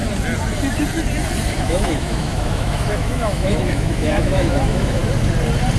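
Indistinct voices of several people talking, with no clear words, over a steady low rumble.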